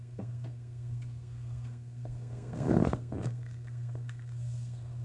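Handling noises: scattered light clicks and a brief crackling rustle about three seconds in, over a steady low electrical hum.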